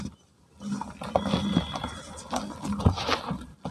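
Soft cast cement chunks and dry cement powder crunching and crumbling as they are squeezed and sifted by hand in a plastic tub. The crackly crunching has many small clicks and starts about a second in, after a brief quiet.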